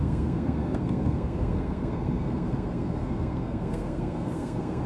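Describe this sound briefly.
Car engine and tyre noise heard inside the cabin: a steady low rumble whose engine note rises and falls a little as the car changes speed, with a few faint ticks.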